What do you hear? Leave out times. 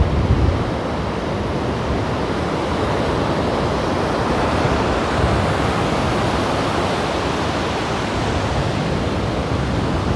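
Ocean surf breaking and washing up the beach, a steady rushing noise.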